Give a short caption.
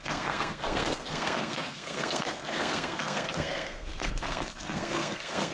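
Wet mud plaster being smeared by hand over an earthen floor.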